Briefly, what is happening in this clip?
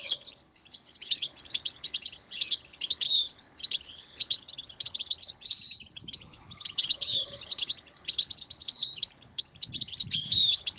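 European goldfinches twittering and singing, a continuous fast chatter of high, warbling notes with hardly a pause. These are the goldfinch's mating and readiness calls.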